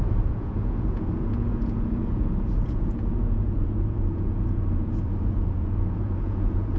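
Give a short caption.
Cabin noise of a 2016 Honda Civic at road speed: a steady low engine-and-road drone with tyre hiss.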